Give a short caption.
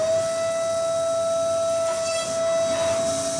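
High-speed CNC milling machine spindle spinning up.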